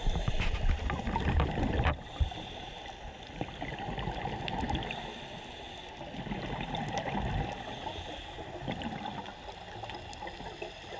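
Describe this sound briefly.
Water sloshing and gurgling around a camera held at the surface.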